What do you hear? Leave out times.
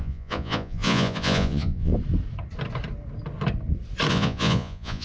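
Irregular clicks, knocks and rattles of a hard plastic cab side panel being handled and offered up against a truck cab.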